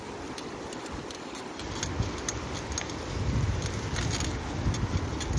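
Bicycle riding through fresh snow: tyres crunching and many small rattling clicks from the bike, with a low rumble that grows louder from about one and a half seconds in.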